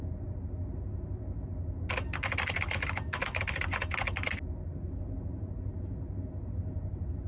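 A steady low rumble, with a dense run of rapid, sharp clicks like typing on a keyboard starting about two seconds in and lasting about two and a half seconds.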